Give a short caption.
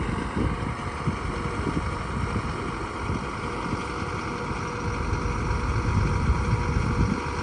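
Truck-mounted borewell drilling rig running steadily, its engine and machinery giving a continuous mechanical drone with some irregular low knocking.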